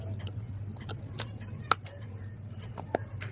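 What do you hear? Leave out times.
Baked clay pot pieces and slate pencil bits crunching and cracking between the teeth, with irregular sharp cracks, a few louder than the rest, over a steady low hum.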